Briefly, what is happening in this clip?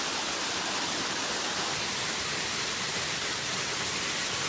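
Flood-swollen waterfall and creek.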